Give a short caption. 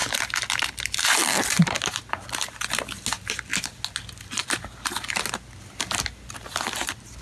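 A football trading card pack's wrapper being torn open by hand and crinkled.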